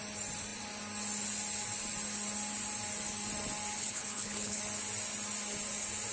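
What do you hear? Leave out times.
Steady mechanical hum of a running machine: a constant low tone with a faint high whine above it, unchanging throughout.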